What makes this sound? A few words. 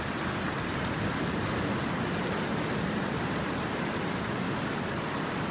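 waves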